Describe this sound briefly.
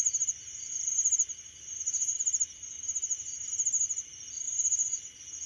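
Chorus of night insects.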